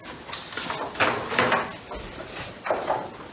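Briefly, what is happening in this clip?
A paper picture card being handled and put up on a whiteboard.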